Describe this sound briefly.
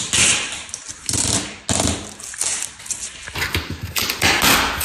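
Vinyl wrap film being peeled by hand off a car's painted body panels, in a series of irregular pulls, some long and some short.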